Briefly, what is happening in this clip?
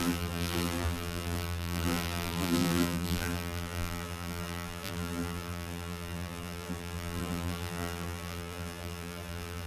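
Steady rolling rumble heard from inside an NJ Transit Multilevel passenger car moving at speed.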